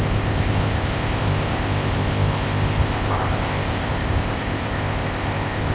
London Borough of Hackney, Greater London, UK - Storm 'St Jude', sycamores, gusts and a magpie
The biggest storm in London for years was named 'St Jude' - the patron saint of lost causes. This was recorded from my back window. Most of the sound is wind blowing through two high sycamore trees - some intense gusts followed by a minute or three of relative quiet was the pattern. Planes were still flying over into Heathrow and magpies seemed untroubled.
October 2013